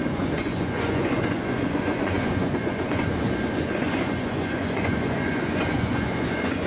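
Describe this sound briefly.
Double-stack intermodal well cars passing close by at about 55–60 mph: a steady rumble and clatter of wheels on rail, with a few sharp clicks and a thin high whine running underneath.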